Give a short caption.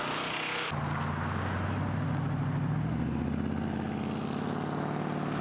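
Cars driving past one after another, their engines running and accelerating away with rising pitch, over steady road traffic noise. The sound changes abruptly several times.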